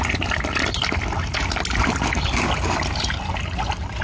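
Milky, coolant-contaminated engine oil trickling in a thin stream into a drain pan, with a patter of small splashes. The coolant in the oil is the sign of a failed engine.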